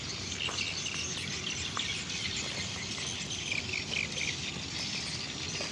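Outdoor ambience of birds chirping and insects trilling in a steady chorus of many short high chirps, with a couple of faint ticks.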